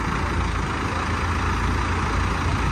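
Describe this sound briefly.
Diesel engine of a Kartar tractor running steadily at low revs as the tractor is driven slowly.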